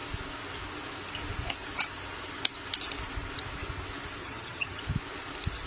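Steel spoon pressing wet ground amla pulp through a metal strainer, with a few scattered light clinks and scrapes of spoon against the strainer and soft thuds.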